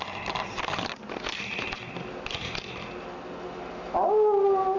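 Rustling and handling noise as a werewolf mask is pulled on, then, about four seconds in, a man howling like a wolf in one loud, long held note.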